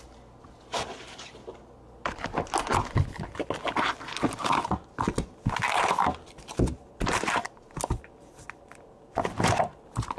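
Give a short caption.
Cardboard trading-card hobby boxes being handled and opened.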